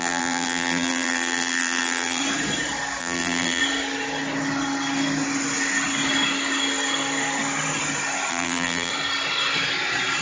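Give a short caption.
Electrolux cordless stick vacuum running steadily on a hardwood floor, a constant motor hum under a high airflow hiss.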